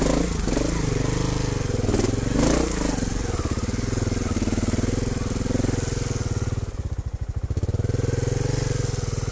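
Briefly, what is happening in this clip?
Trials motorcycle engine close to the microphone, revving up and down repeatedly as the throttle is worked over rough ground.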